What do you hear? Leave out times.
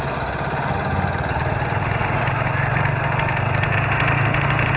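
Small motorcycle engine running under way, with wind and road noise.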